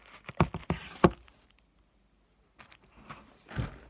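Close handling noise as a toy baby doll's nappy is put back on: several sharp knocks and bumps in the first second and a half, a short pause, then softer bumps and rustling near the end.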